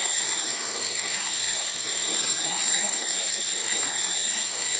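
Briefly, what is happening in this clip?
A steady high-pitched whine over an even hiss of outdoor background noise, unchanging throughout.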